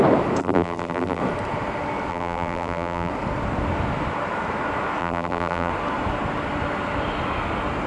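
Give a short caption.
Distant jet engines of a taxiing Boeing 747 freighter.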